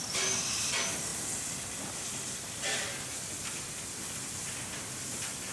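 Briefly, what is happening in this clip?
Double-headed steam tram locomotives approaching and passing, steam hissing and the train running louder as it nears.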